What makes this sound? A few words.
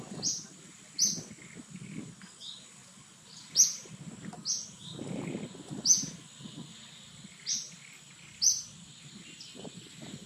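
bird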